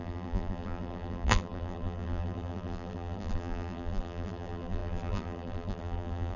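A plastic Blu-ray case being handled, with one sharp click about a second in and a few fainter ticks, over a steady low background hum.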